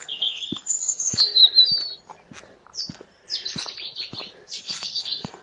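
A songbird singing loudly in a string of high chirping phrases, with a run of quick notes in the second half, over footsteps on a path about twice a second.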